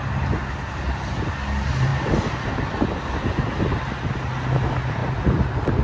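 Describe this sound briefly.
Interstate highway traffic going by.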